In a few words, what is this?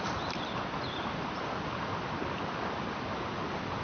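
ambient noise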